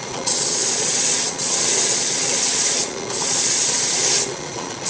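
Flexible sanding pad spinning in a drill press, the drill press motor humming steadily while a wooden bowl's outside is pressed against the abrasive in four passes of about a second each, shaping a curve into the laminated wall.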